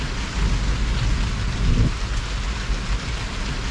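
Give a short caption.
Steady rain hissing down during a thunderstorm.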